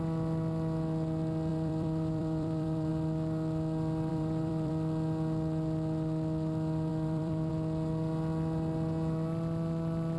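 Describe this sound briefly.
FPV49 V2 RC flying wing's motor and propeller running steadily, heard close up from the onboard camera.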